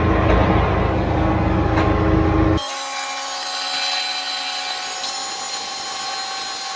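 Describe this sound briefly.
Diesel engine of the heavy equipment running with a steady low rumble.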